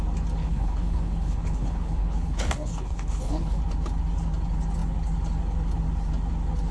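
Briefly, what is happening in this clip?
Diesel engine of a DAB articulated city bus idling steadily, heard from the driver's cab, with a few short sharp sounds over it.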